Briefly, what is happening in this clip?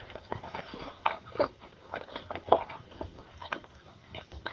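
Close-miked chewing of a Philadelphia sushi roll with cucumber: irregular wet, crunchy mouth clicks and crackles.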